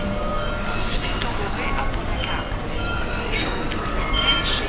Centre Pompidou, Paris. Paris-Delhi-Bombay...
A soundwalk around the Paris-Delhi-Bombay... exhibition. Part 1